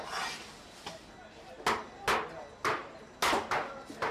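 Heavy fish knife chopping mackerel tuna on a cutting board: a quick run of about eight sharp blade strikes, starting about one and a half seconds in.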